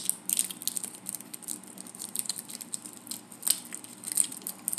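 Crinkling of a small candy wrapper being unwrapped by hand: a run of irregular crackles and rustles, busiest at the start and again near the end.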